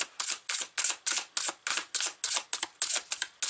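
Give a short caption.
A deck of tarot cards being shuffled by hand.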